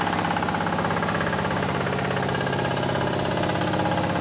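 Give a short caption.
Engine of a two-wheel walk-behind hand tractor running steadily while tilling a rice paddy, with an even, rapid chugging pulse.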